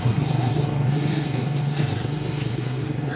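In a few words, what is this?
animal call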